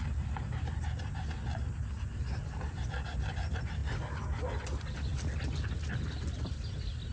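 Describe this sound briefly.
French bulldog panting close by, with scattered light clicks of scissors cutting a sheep's fleece.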